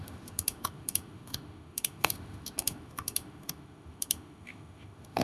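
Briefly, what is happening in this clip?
Irregular clicks of a computer mouse and keyboard during CAD drafting, single clicks and quick clusters with short pauses between them.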